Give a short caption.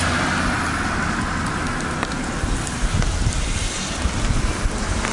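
A car passing on a wet road.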